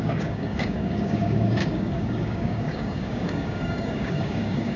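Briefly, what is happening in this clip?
Alstom Citadis tram rolling past close by on street track.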